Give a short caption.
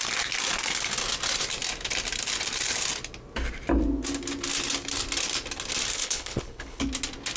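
Clear plastic sleeves crinkling and crackling as enamel pins on backing cards are pulled out and handled: a dense, irregular rustle with a few brief lulls.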